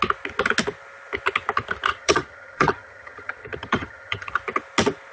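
Typing on a computer keyboard: quick irregular runs of key clicks with short pauses between, over a faint steady hum.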